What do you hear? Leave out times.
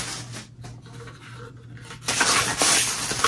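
Polystyrene foam packing inserts and plastic wrapping being handled during unpacking: rustling, crinkling and foam scraping in irregular bursts, with short pauses between, over a faint steady low hum.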